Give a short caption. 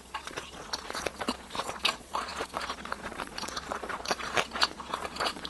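Wooden spoon mixing rice, stir-fried kimchi and ham in a ceramic plate.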